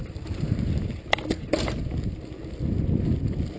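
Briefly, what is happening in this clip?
Norco Storm hardtail mountain bike on 26x2.5 Continental Mountain King tyres riding fast down a dirt singletrack. It starts quiet and builds to a steady, loud rumble as the bike picks up speed, with occasional sharp knocks over bumps.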